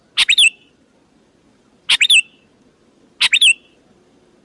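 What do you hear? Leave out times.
Sooty-headed bulbul lure call.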